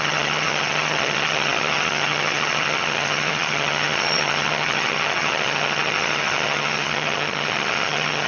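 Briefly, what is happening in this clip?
Vehicle engines idling steadily under a constant hiss of street noise.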